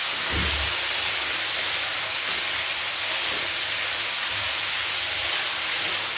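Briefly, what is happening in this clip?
Chicken pieces sizzling steadily in hot oil in a frying pan as ground spices are stirred in with a spatula, with a few soft low bumps.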